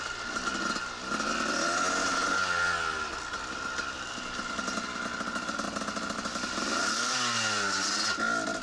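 Two-stroke dirt bike engine under way on a trail, revving up and easing off: the pitch and loudness rise and fall about a second in and again toward the end.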